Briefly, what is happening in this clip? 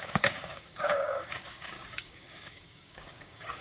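A steady high insect chorus.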